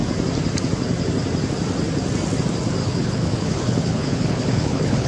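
Steady background noise: a low rumble under an even hiss, with no clear animal calls.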